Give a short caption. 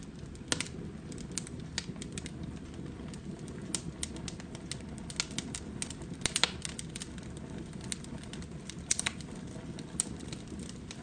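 Freshly lit wood fire in the open firebox of a stone oven, crackling and popping with sharp snaps over a low, steady rumble of flames.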